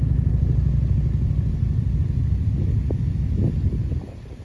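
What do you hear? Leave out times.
Procession of police motorcycles riding slowly past on a wet road, with engines and tyre hiss on the wet pavement.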